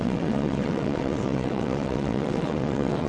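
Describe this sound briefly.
Seoul Subway Line 1 electric commuter train running: a steady, loud rumble of wheels on rail with a faint steady hum underneath.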